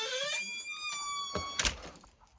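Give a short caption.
Knocks, bumps and clatter of a house door and a wheeled suitcase being handled on the way out.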